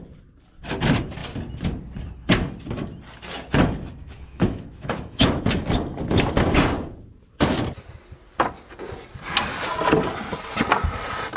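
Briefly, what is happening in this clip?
Tin snips cutting and bending rusty corrugated metal roofing: a long run of sharp, irregular clicks and knocks as the sheet metal is cut and worked.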